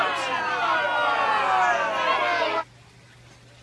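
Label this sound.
children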